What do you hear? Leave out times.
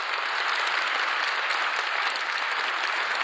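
Audience applauding steadily in a hall, a dense even clapping without pause.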